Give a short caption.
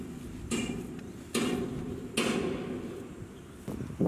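Hands pressing and kneading a large mass of pizza dough in a big steel basin.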